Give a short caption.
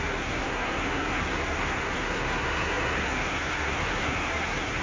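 Steady running noise of road rollers' diesel engines as the rollers compact fresh asphalt, with a low hum that shifts slightly now and then.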